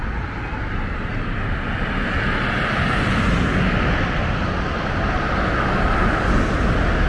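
Road traffic: a passing vehicle's engine and tyre noise swells from about two and a half seconds in and eases near the end, over a steady low rumble.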